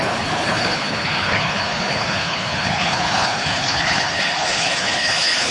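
Boeing 747's four jet engines on low final approach, a steady loud rush of noise with a thin high whine over it.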